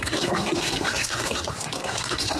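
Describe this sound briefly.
Engine oil dripping in a thin stream from the opened oil filter housing of a 2004 Lexus GX470, heard as a run of small drips.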